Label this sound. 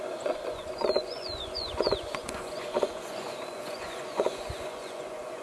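guanaco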